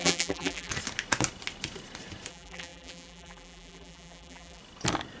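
Cards being handled: quick rustling and crinkling with small taps for the first two seconds, then quiet, then one brief rustle about five seconds in.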